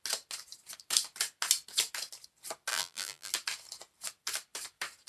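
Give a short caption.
Tarot deck being shuffled overhand in the hands.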